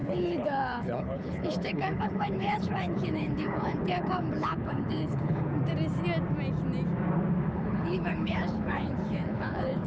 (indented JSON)
{
  "title": "Wollankstraße, Soldiner Kiez, Wedding, Berlin, Deutschland - Wollankstraße, Berlin - Special anti-noise strategy involving guinea pigs",
  "date": "2012-11-10 12:05:00",
  "description": "As the boy remarks, a guinea pig in your ears may effectively mask aircraft noise.\nEin Meerschweinchen am Ohr schützt gegen Fluglärm.",
  "latitude": "52.56",
  "longitude": "13.39",
  "altitude": "45",
  "timezone": "Europe/Berlin"
}